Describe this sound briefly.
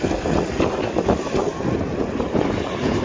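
Heavy diesel earthmoving machinery running steadily, a continuous low engine noise with some irregular rumble that may be wind on the microphone.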